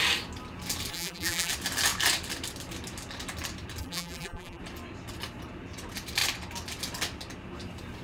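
Foil wrapper of a trading-card pack crinkling as hands tear it open. There is a cluster of crinkles in the first couple of seconds and another short burst about six seconds in.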